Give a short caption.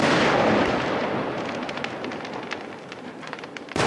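Aerial firework shells bursting one after another: about fifteen sharp bangs at uneven intervals, each trailing off in a long echoing rumble.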